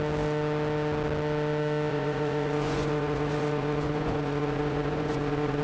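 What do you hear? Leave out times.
Electric motor and propeller of an FPV RC plane, heard from on board over heavy wind noise, with a steady droning pitch that follows the throttle.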